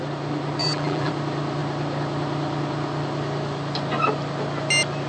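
A miniature-railway locomotive's engine idling with a steady low hum, and two short high beeps, about half a second in and about four and a half seconds in.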